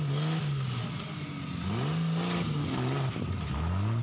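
Off-road buggy's engine revving hard in repeated surges, its pitch climbing, holding and dropping several times as the driver works the throttle on loose dirt.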